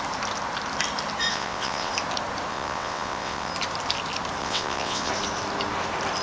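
Yellow Labrador puppy gnawing and chewing a raw chicken leg, with scattered small clicks and crunches of teeth on meat and bone over steady outdoor background noise.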